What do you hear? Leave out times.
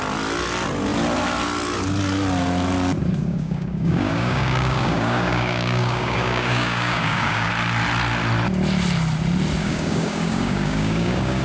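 Side-by-side UTV race engines revving through off-road sections, their pitch climbing and dropping with the throttle.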